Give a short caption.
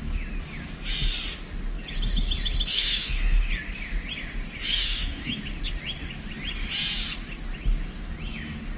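Pre-dawn night chorus.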